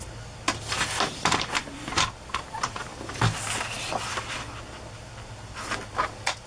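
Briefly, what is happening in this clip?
A plastic sliding paper trimmer being handled and laid down on paper and a cutting mat: a scatter of sharp clicks and taps.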